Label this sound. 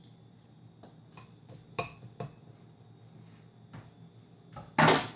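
blender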